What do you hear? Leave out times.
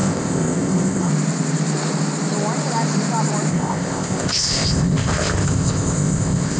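A steady low drone, like an engine running.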